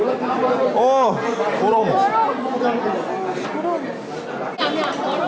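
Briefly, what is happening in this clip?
Many overlapping voices chattering at once in a large, crowded dining hall, with a nearer voice standing out now and then.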